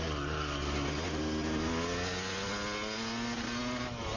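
Yamaha YZ250's single-cylinder two-stroke engine pulling under throttle while riding. Its pitch climbs steadily for about three seconds, then dips briefly near the end before it carries on.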